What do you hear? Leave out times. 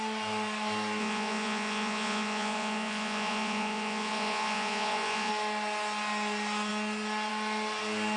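DeWalt quarter-sheet palm finish sander running at steady speed with 400-grit paper on a softwood board, a steady hum.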